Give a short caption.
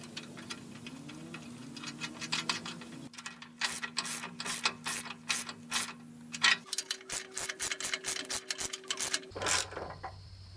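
Socket ratchet wrench clicking as a bolt on a hydraulic cylinder's mounting is turned.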